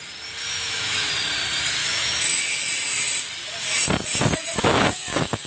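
Workshop power tool: a high whine that drifts up and down in pitch, then a run of rough scraping strokes in the last two seconds.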